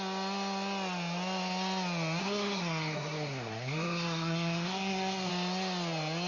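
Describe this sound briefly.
Stihl two-stroke chainsaw running at high revs in a cut through a thick tree trunk, its pitch dipping several times as it bogs in the wood.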